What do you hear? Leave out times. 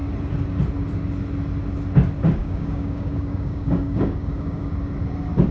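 Bombardier Flexity 2 tram heard from inside the passenger saloon while running: a steady rumble with a steady hum.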